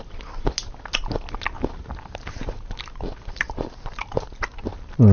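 Close-up eating sounds of two people eating soft milk rice pudding with their fingers: a string of small wet lip smacks and chewing clicks. A brief voice sounds near the end.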